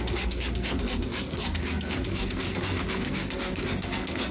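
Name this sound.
scrubbing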